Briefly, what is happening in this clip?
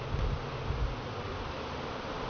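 A large honey bee colony buzzing loudly, thousands of bees stirred up around their comb in a freshly split-open tree limb. Irregular bursts of low rumble come and go under the buzz.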